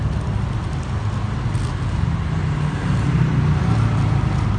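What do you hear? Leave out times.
A steady low rumble.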